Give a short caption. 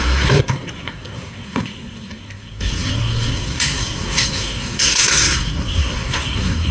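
Cardboard shipping box being handled.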